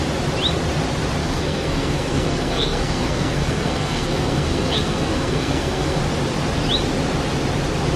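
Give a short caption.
Steady rushing of a mountain stream flowing over rocks.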